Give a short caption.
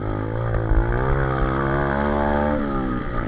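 Pit bike engine heard from on board, revving up and dropping back again and again as the rider accelerates and backs off between turns.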